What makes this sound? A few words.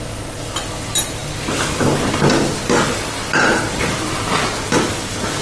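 spatula stirring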